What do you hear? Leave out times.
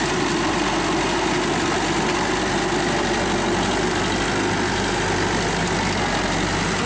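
TAFE 5900 DI tractor's diesel engine running steadily under load as it drives a rotary tiller through wet mud.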